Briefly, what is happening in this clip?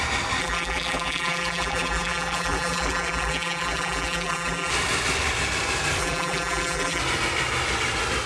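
Wood-burning Finnish Tk3 'Pikku-Jumbo' steam locomotive approaching with a train, its exhaust chuffing in a rapid, steady rhythm that slowly grows louder as it draws near.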